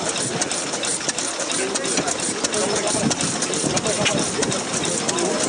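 Antique stationary engine running at a slow idle, with a string of sharp ticks over a crowd's chatter.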